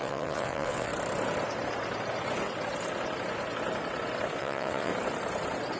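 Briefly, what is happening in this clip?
Diesel engines of a JCB 3DX backhoe loader and a Mahindra 475 DI tractor running steadily.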